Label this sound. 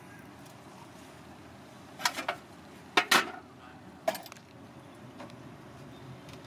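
plastic bag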